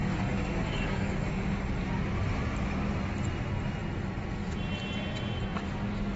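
Steady low background hum and rumble with faint scattered ticks.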